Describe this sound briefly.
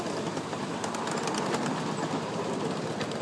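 Ride-on miniature railway train running along its track: a steady rumble of wheels on rail with clicking over the rail joints.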